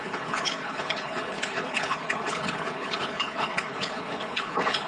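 Close-up chewing of a mouthful of rice and stir-fried greens: irregular wet mouth clicks and soft crunches.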